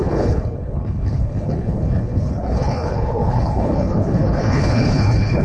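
Expedition Everest roller coaster train running along its track, a loud rough rumble of wheels on rail. A brief wavering tone rises and falls about halfway through.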